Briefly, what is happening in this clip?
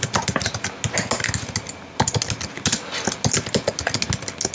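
Typing on a computer keyboard.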